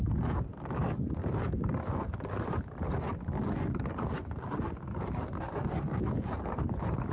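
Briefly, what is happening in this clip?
Footsteps crunching in fresh snow on a wooden boardwalk at a steady walking pace, with a steady low rumble underneath.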